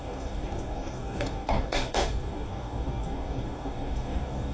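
Spoon stirring thick semolina batter in a bowl, with a quick run of three or four sharp clinks of the spoon against the bowl about two seconds in, over a steady low hum.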